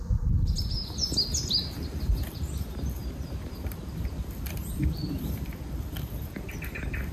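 Small birds calling with short, high, falling chirps over a steady low rumble. Scattered faint clicks run through it, fitting a dog gnawing on a stick.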